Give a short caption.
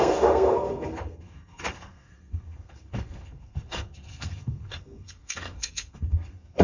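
Thin sheet-metal flashing being cut and bent by hand: irregular clicks and snips from metal snips, with the sheet rattling and flexing.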